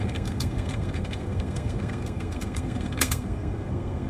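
Typing on a computer keyboard: a quick run of key clicks for about two seconds, a pause, then a louder cluster of clicks near the end as a message reply is typed and sent. A low steady hum runs underneath.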